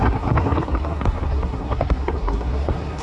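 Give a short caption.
Wind buffeting the microphone in irregular gusts over the low rumble of a CN freight train of covered hopper cars rolling past.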